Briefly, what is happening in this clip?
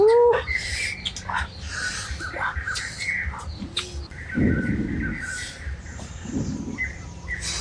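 Forest birds chirping and calling.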